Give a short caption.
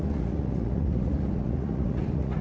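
A 1947 St. Louis Car Company PCC streetcar running along the track, heard from inside the car.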